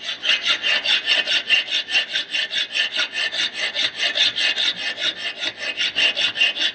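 Safe edge hand file rasping across a metal workpiece held in a bench vise, in quick, even back-and-forth strokes, several a second.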